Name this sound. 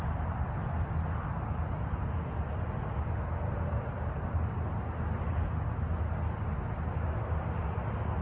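golf club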